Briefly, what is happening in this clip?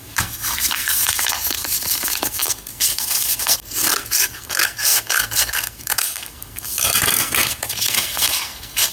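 Paper blind bags being handled and opened: crinkling and rustling of paper in clusters of sharp crackles, with quieter stretches in between.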